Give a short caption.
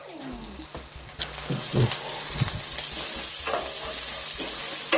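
Sliced shallots and green chillies sizzling in hot oil with mustard, cumin and fennel seeds in a nonstick pan, stirred with a wooden spoon that clicks and scrapes against the pan.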